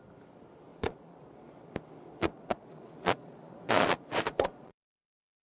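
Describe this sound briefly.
Camera handling noise.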